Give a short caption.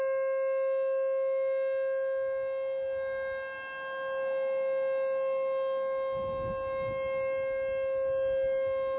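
American Signal T-128 rotating outdoor warning siren sounding a steady, unwavering tone.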